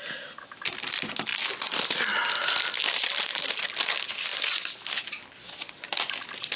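Clear cellophane retail packet crinkling as it is opened, with die-cut paper pieces rustling as they slide out. The crackling starts about a second in, is busiest in the middle and thins out near the end.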